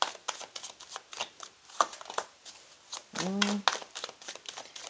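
A tarot deck being shuffled by hand, the cards flicking and slapping in quick, irregular clicks, with a card drawn and laid on the spread.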